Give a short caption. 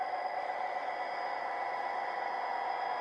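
Model Freightliner Class 57 diesel locomotive running along the layout's track toward the microphone, a steady whirring hum that grows gradually louder as it approaches.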